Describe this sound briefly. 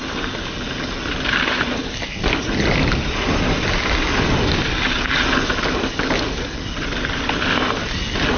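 Mountain bike riding down a dirt and rock trail: continuous tyre noise on the ground with rattling from the bike, and a few sharp knocks. The noise drops out briefly a few times.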